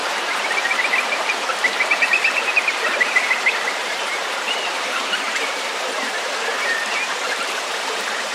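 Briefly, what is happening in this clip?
Steady rushing of a forest river or stream.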